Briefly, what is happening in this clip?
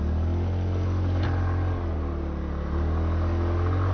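Motorcycle being ridden down a steep concrete track, its engine and road noise making a dense rumble.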